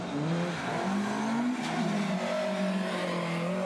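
Rally car engine at full throttle, its pitch climbing with short drops between climbs, then holding high and steady.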